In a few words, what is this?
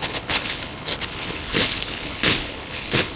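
grass cutting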